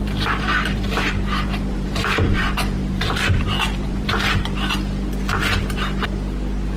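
Chef's knife dicing yellow bell pepper on a wooden cutting board: faint, irregular chopping strokes of the blade through the pepper onto the board, in small clusters, the loudest about two seconds in.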